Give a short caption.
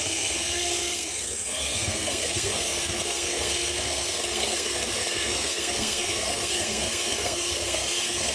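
Electric hand mixer running steadily at a constant speed, its twin beaters whisking cake batter.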